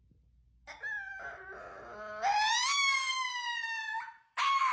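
A small dog howling. After a wavering start the howl rises and holds on a long, slowly falling note, and a short final howl near the end cuts off suddenly.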